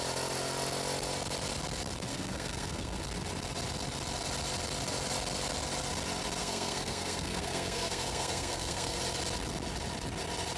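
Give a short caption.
2006 Hyosung GT650S V-twin engine running on the road, its pitch rising and falling with the throttle, now firing on both cylinders after a carburettor clean. Wind rushes over the bike-mounted microphone throughout.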